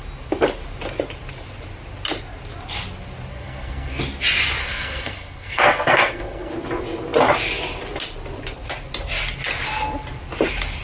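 Steel sockets and socket-set tools clinking and knocking as they are handled and reseated in a hard plastic socket-set case, with scattered clicks and the loudest clatter about six seconds in.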